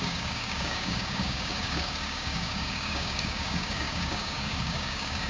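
Fire engine's diesel engine idling with a steady low rumble as the truck creeps forward at walking pace.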